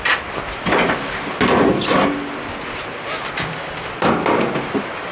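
Metal knocks and scrapes of a rusty steel-barrel smoker being opened and handled: a cluster of clanks, some ringing briefly, loudest about two seconds in, and a second group of knocks past the four-second mark.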